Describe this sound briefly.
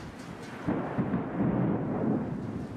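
Thunder rumbling over steady heavy rain.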